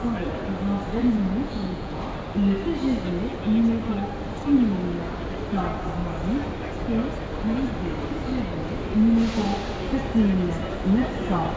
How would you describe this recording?
atmosphere at the station main hall, an announcement, cityscapes international: socail ambiences and topographic field recordings